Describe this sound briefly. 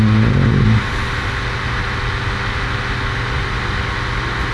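Steady low background hiss with a faint hum.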